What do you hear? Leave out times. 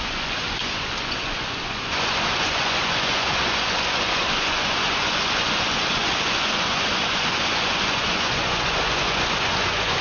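River water flowing.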